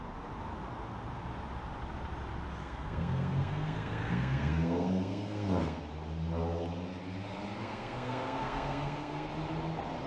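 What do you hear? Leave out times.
Diesel locomotive engine working under power.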